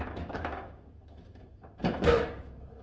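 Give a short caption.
Table-football (foosball) table in play: irregular sharp knocks and thunks as the ball is struck by the rod figures and hits the table.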